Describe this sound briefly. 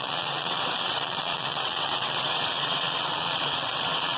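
Gas-welding torch flame hissing steadily at the metal of a car body, over a faint low hum.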